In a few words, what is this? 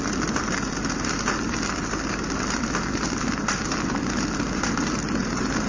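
music recording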